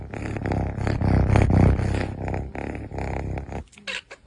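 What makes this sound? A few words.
pet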